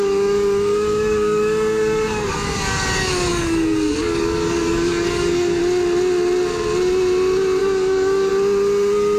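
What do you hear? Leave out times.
Dirt-track mini late model race car's engine heard from inside the cockpit, running hard. Its pitch climbs steadily down each straight.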